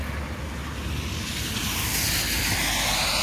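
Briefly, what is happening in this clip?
A vehicle passing on a wet road.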